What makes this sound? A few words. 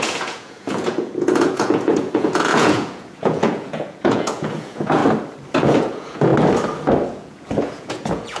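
knocks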